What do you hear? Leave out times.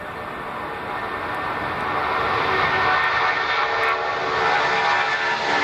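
Boeing 747-400 freighter's four turbofan engines at takeoff thrust as it lifts off and climbs away: whining engine tones fall in pitch as it passes.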